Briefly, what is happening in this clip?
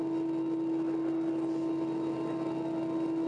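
Steady hum with one strong constant tone, heard inside an Airbus A321 cabin, over a rushing hiss of de-icing fluid sprayed against the fuselage and window.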